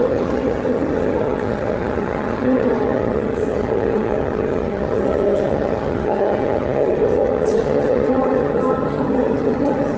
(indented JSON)
{
  "title": "Sounds of the Istanbul Biennial",
  "description": "Ambient sounds of the Antrepo No.3 exhibition hall during the 11th Istanbul Biennial",
  "latitude": "41.03",
  "longitude": "28.98",
  "altitude": "4",
  "timezone": "Europe/Tallinn"
}